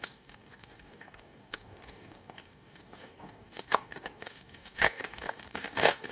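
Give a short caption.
Thin clear plastic film being peeled and torn off a bath fizz ball, crinkling.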